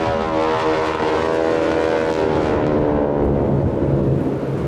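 A formation of propeller-driven piston airplanes passing low overhead: a loud engine and propeller drone whose pitch falls as they go by, settling into a lower, steadier drone near the end.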